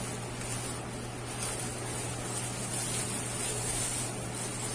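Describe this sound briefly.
Metallic tinsel garland rustling and crinkling as it is handled and turned, in a hiss that swells and fades, over a steady low hum.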